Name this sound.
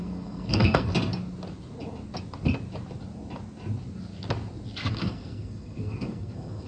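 kitten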